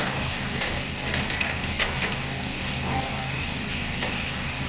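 Scattered light clicks and rattles of wires and plastic connectors being handled at an air conditioner indoor unit's control board, over a steady low hum.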